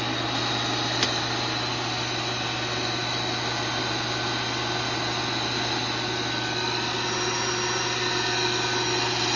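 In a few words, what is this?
film projector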